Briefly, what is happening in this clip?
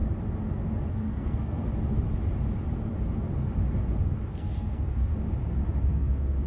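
Car cabin noise while driving at expressway speed: a steady low rumble of road and engine, with a couple of short clicks.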